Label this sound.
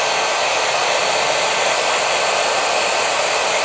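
hair dryer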